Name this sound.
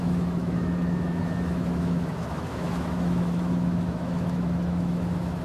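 ship engine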